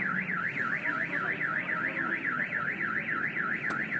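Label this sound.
car alarm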